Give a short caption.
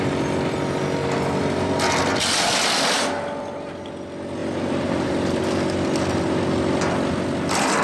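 Extra-large feed cutter (SC-7000) driven by a three-phase 10-horsepower electric motor, running with a steady hum while its blades chop plastic pipe.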